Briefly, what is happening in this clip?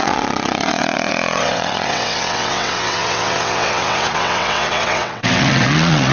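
Enduro dirt bike engines revving up and dropping back as riders come along the trail, the pitch climbing and falling with each throttle and gear change.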